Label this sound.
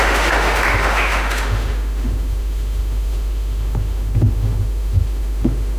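audience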